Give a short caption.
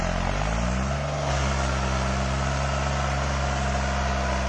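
New Holland tractor's diesel engine idling.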